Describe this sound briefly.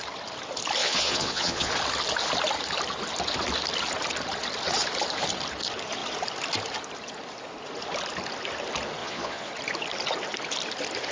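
Glacial river running over a shallow rocky riffle: a steady rush of water with many small close splashes and trickles.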